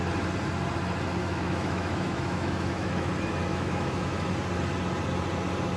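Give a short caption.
Farm tractor's diesel engine running steadily under load while it pulls a land-leveling scraper through the soil, heard from on the machine.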